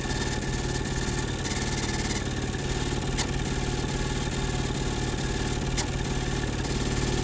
langenfeld, im schaufsfeld, sparkasse - langenfeld, sparkasse, geld zählen 02
geldzählmaschine, direktmikrophonierung
Vorgang 02
soundmap nrw - sound in public spaces - in & outdoor nearfield recordings